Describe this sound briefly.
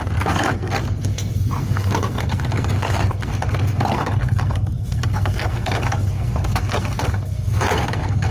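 Blister-card packs of die-cast toy cars clicking and rattling against each other and their peg hooks as they are flipped through, in irregular taps, over a steady low hum.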